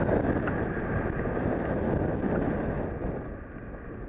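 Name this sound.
wind noise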